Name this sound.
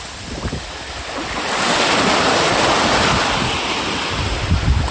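ocean waves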